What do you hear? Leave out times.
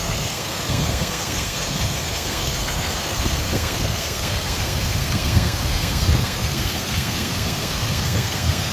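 Heavy rain pouring down steadily as an even hiss onto paving and standing water.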